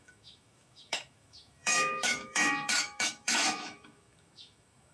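Metal spatula scraping and clanking against a stainless steel wok while cooked greens are scooped out onto a plate. There is a single click about a second in, then a quick run of about six ringing metallic strikes in the middle.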